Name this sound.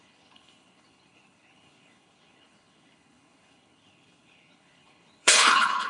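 seized piston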